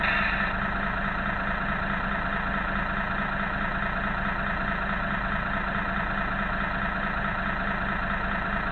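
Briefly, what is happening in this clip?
RC model truck's engine-sound module playing a steady truck-engine idle.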